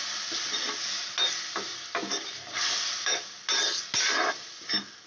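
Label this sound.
sizzling pan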